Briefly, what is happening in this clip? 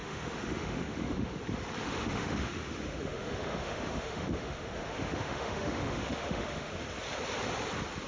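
Small waves breaking and washing up a pebble beach.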